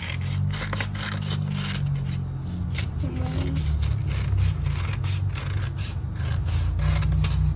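Scissors snipping through a sheet of crayon-coloured paper in a series of short cuts, over a steady low hum.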